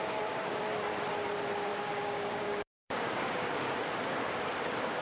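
Racing hydroplane's Mercury 50 hp outboard motor running flat out: a steady high engine note over a rushing hiss of water and wind. The sound drops out completely for a moment about halfway, then goes on with a single slightly higher steady note.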